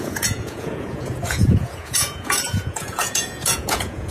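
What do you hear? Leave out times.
Stainless steel plates clinking and clattering as they are taken one at a time off a stack and set down, in irregular sharp knocks.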